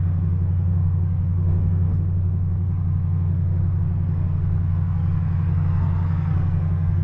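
2008 Shelby GT500's supercharged 5.4-litre V8 running steadily, a low, even drone that holds the same level throughout.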